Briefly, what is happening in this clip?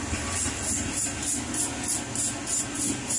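Thin metal bangle being rubbed against a hand-held wooden stick.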